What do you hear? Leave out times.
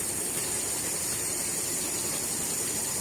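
Big toilet roll paper machine.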